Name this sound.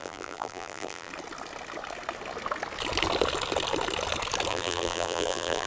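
fountain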